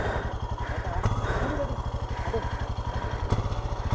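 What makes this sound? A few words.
motorcycle engine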